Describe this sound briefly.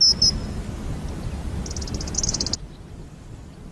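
Outdoor ambience of small birds chirping in short, rapid high trills over a low rumble.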